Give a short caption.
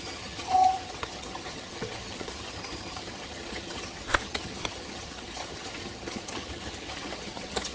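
Tropical rainforest ambience.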